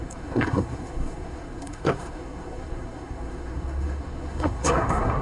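Sparse sharp clicks and light taps of small hand tools being handled while a circuit board is assembled. A pair of clicks comes about half a second in, the sharpest about two seconds in, and another near the end.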